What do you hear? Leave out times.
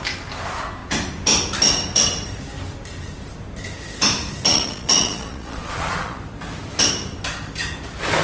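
Hand hammer striking a steel chisel, chipping at concrete and tile with ringing metallic blows.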